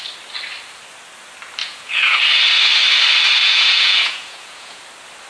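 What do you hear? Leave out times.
Air hissing through a HellVape Dead Rabbit dripping atomizer during a long draw on a vape, the coil vaporising e-liquid.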